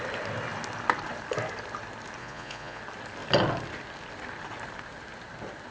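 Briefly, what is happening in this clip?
Spring rolls deep-frying in a pan of hot oil, with a faint steady sizzle. A few short knocks and scrapes come from a utensil in the pan as the rolls are lifted out.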